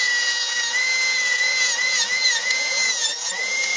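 Handheld mini rotary tool (die grinder) running with a small toothed wood-cutting saw disc, cutting a small piece of wood: a steady high whine whose pitch dips briefly several times as the blade bites into the wood.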